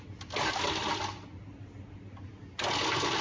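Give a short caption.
Food processor: a few plastic clicks as the pusher and lid are seated, a short burst of noise.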